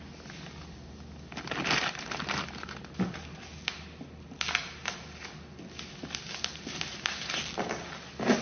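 Bubble wrap and plastic packaging crinkling and rustling as it is pulled off a stainless exhaust part. It starts about one and a half seconds in and goes on irregularly, with scattered sharp crackles.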